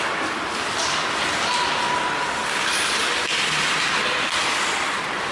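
Ice hockey in play in a rink: a steady hiss of skates on the ice, with a few sharp clacks of sticks and puck at uneven intervals.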